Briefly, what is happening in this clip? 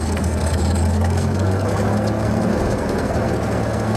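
Cessna 182 Skylane's six-cylinder piston engine and propeller running at low taxi power, heard from inside the cockpit. A steady low drone that shifts slightly in pitch a couple of times.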